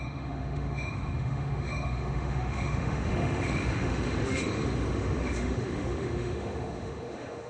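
Metra diesel locomotive pulling into a station, its low engine rumble swelling as it passes and then easing as the coaches roll by. Its bell rings steadily about once a second, and a thin steady squeal comes in near the end.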